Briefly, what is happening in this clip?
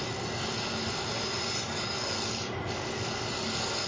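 Wood lathe running while a carbide-insert turning tool cuts into kiln-dried maple, hollowing a goblet.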